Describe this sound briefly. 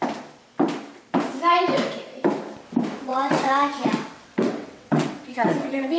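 Indistinct talking, with high-heeled shoes clacking in a regular walking rhythm on a hardwood floor.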